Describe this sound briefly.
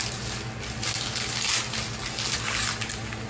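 A plastic bubble mailer being handled and opened.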